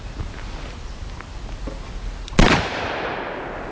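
A single shot from a Smith & Wesson Model 637 snub-nose .38 Special revolver firing a Buffalo Bore +P 110-grain lead-free copper hollow point, about two and a half seconds in. It is a sharp crack with an echo that fades over about a second.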